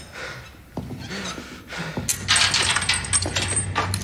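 A man panting faintly, with a sharp click about a second in, then a louder rattling, clinking noise from a little past two seconds.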